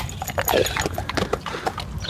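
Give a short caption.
Chocolate Labrador retriever moving about on grass, with scattered sharp clicks and short rustling sounds.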